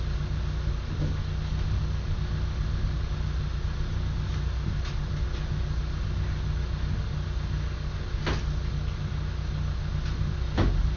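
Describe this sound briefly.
A steady low hum runs under a few light knocks as a sling is fitted to a car hardtop.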